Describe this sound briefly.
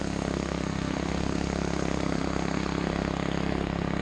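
Small single-cylinder mini bike (go bike) engine running under way, with wind rushing over the microphone of the moving bike.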